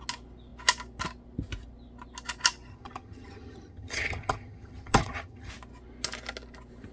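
Hard plastic parts of a Kydex holster and a polymer accessory bracket clicking and tapping against each other as they are handled and fitted together. There are irregular sharp clicks throughout and a short scrape about three and a half seconds in.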